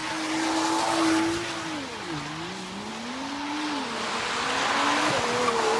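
Car engine pulling hard: its pitch holds, drops sharply about two seconds in as if at a gear change, then climbs again as it accelerates, over a hiss of tyre and road noise.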